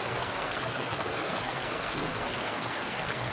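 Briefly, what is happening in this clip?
Mountain stream flowing over and between rocks: a steady rush of running water.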